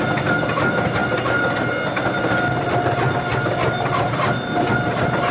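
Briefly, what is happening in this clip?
Forge running steadily with a constant whine and a dense, irregular crackle of clicks while a stacked Damascus steel billet heats to forge-welding temperature.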